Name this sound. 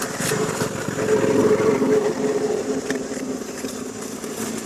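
engine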